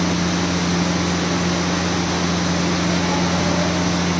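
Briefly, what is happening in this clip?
A steady machine hum with an even hiss, unbroken throughout: an electric motor running, moving air.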